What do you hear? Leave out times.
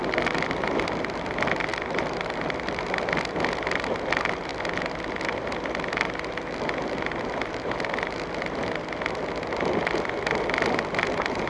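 Vehicle driving slowly over a rough dirt track: tyres crunching on dirt and gravel, with a constant patter of small knocks and rattles.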